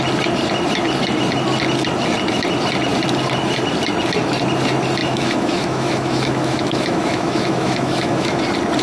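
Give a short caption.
Sewer inspection camera's push cable being reeled back out of the pipe.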